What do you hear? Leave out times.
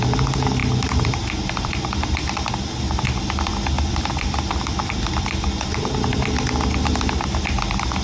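Fast, continuous typing on a split mechanical keyboard with a clear case.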